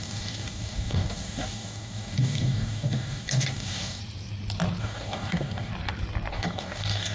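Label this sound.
barbecue sauce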